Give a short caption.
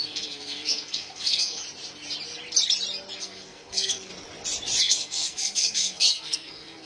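Rosy-faced lovebirds chattering: a dense, unbroken run of short, high chirps and squawks.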